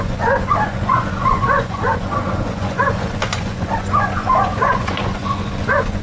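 Dogs barking faintly, short repeated barks at irregular intervals, with two sharp clicks about halfway through.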